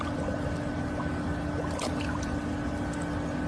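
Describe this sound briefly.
Shallow pool water sloshing and splashing as a golden retriever lying in it noses at a toy ball and dips its face in.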